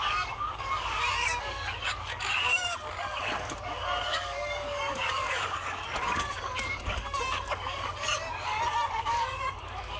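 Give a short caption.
A large flock of chickens clucking and calling all at once in a dense, continuous chorus.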